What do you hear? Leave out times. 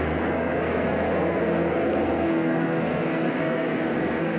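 Mustang 2044 skid steer loader's diesel engine running steadily as the machine drives across the wood chip bedding and away.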